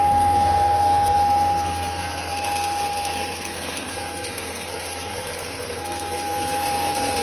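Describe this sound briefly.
3 HP maize grinder running steadily. The mill sounds as a continuous machine hum.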